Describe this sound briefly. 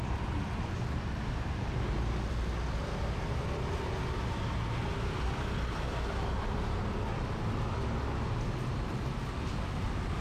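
City street traffic: vehicles passing over a steady low rumble.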